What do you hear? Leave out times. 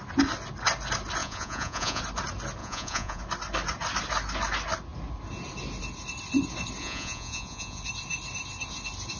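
Paintbrush bristles brushing and swirling wet watercolour paint round a plate, a faint scratchy rubbing that comes in several stretches broken by short pauses.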